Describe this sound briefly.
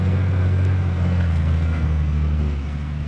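Fendt Favorit 512 C's six-cylinder diesel engine working under load, pulling a four-furrow reversible plough with a front packer.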